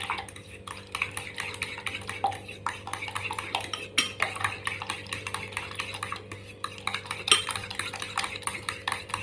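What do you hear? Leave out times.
Raw eggs being beaten in a ceramic bowl with a metal utensil: rapid, steady clicking of the utensil against the bowl.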